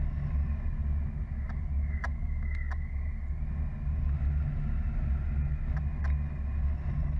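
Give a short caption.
Wind rushing over an action camera's microphone in paraglider flight: a loud, steady low rumble with scattered clicks. A thin high tone runs through it, slowly wavering and dipping in pitch.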